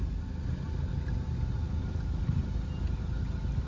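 Car engine idling with a steady low rumble, and one brief knock about two and a half seconds in.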